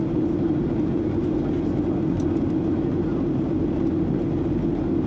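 Steady cabin drone of a Boeing 737-800 in flight, heard from a window seat beside the wing: the CFM56 turbofan engines and rushing air make an even, unbroken hum with a low rumble beneath it.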